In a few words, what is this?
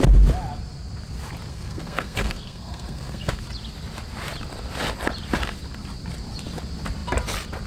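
digging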